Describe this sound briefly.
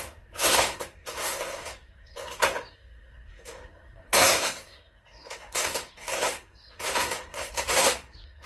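Wrenches and other metal hand tools clanking and clinking as they are rummaged through, a long run of sharp clinks.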